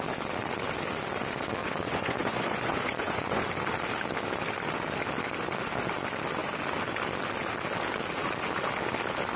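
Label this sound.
rain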